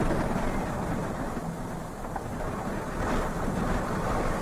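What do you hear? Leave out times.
Twin-engine jet airliner's engines rumbling loudly as it rolls down the runway, the noise swelling and easing in gusts of strong wind.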